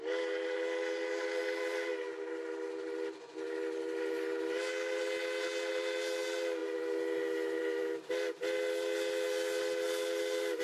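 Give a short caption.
Steam locomotive's chime whistle blowing a long chord of several notes at once, broken by a few brief gaps, as the train approaches.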